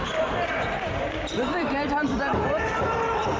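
A handball bouncing on a sports-hall floor as it is dribbled during play, with voices calling out over it.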